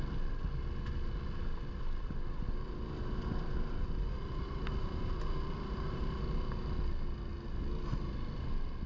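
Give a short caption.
Yamaha Ténéré 700's parallel-twin engine running steadily while the bike rides along a dirt track, with a constant low rumble and a few faint ticks.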